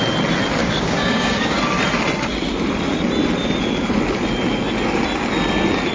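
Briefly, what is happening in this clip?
Battery-powered toy trains running on plastic track: a steady whirring rattle of small electric motors and wheels. Faint, short high tones come and go over it.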